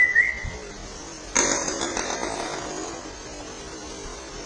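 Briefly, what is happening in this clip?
Husky puppies playing with a ball.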